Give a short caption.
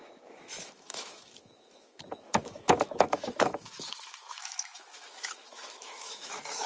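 A large kitchen knife cutting through raw fish and citrus on a wooden cutting board, with many sharp knocks of the blade against the board.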